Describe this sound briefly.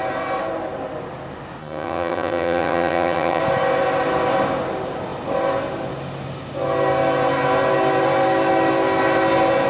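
Diesel freight train led by Norfolk Southern GE ES44AC locomotive 8143 approaching with a steady engine rumble.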